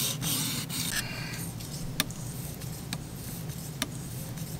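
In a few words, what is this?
sharpening stone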